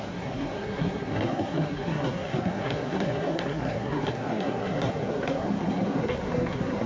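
OO gauge model train running past: the small tank locomotive's motor running steadily while the metal-wheeled wagons click and rattle irregularly along the track.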